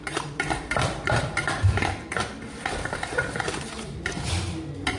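A spoon stirring chopped green chillies and salt in a stainless steel bowl, with irregular clinks and scrapes of the spoon against the metal, several a second.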